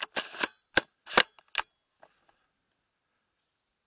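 A quick cluster of sharp clicks and knocks from a Tokyo Marui VSR-10 spring bolt-action airsoft rifle being handled, close to the rifle-mounted camera. The loudest come about a second in and at about a second and a half, and the clicks stop after about two seconds.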